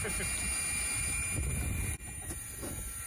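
Wind buffeting the microphone outdoors: a low rumbling noise that drops noticeably quieter about two seconds in.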